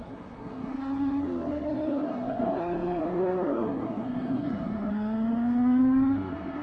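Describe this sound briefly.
V12 supercars, among them a Lamborghini Aventador and a Ferrari 599, accelerating hard away one after another, each engine revving up through the gears with the pitch climbing and dropping back at every upshift.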